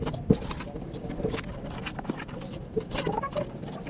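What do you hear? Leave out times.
Scissors snipping into a cardboard cigarette pack, with the paper and foil of the pack crinkling as it is handled: scattered faint snips and crackles.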